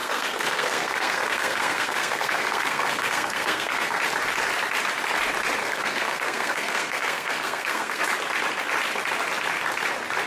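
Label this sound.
audience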